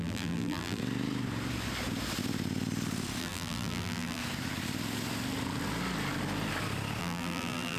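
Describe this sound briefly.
Off-road motorcycle engines running and revving as the bikes ride past on a muddy trail, the pitch repeatedly rising with the throttle and dropping back.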